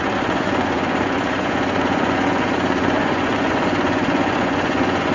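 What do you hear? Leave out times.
Rice husk and bran grinding mill running steadily under load as it grinds husks into fine bran, a constant drone with a strong low hum that stays even throughout.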